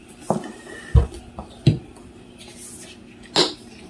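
Plastic paint bottles handled on a tabletop: a few light knocks and taps in the first two seconds, one with a low thud, then a single sharp click of a flip-top cap about three and a half seconds in, the loudest sound.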